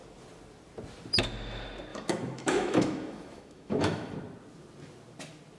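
The manual landing door of an old Titan elevator being unlatched and opened: a sharp metallic click with a brief high ring about one and a half seconds in, then a run of heavy door clunks, and a small click near the end.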